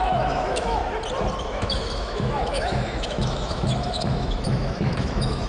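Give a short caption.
Basketball arena ambience: indistinct voices over steady crowd noise, with a ball bouncing on the court.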